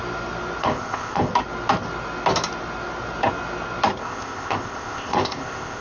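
Sharp metal-on-metal knocks, about nine irregular blows with a short ring, as a tool strikes the steering parts under the car.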